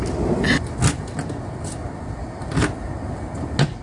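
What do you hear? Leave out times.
RV entry door being shut and its new keypad lock and handle worked: a handful of sharp latch clicks and knocks.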